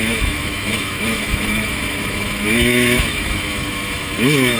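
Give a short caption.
KTM 200 XC two-stroke single-cylinder dirt bike engine revving up and down over and over as it is ridden up a rocky trail.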